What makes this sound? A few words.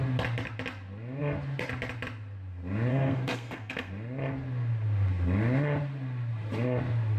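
car exhaust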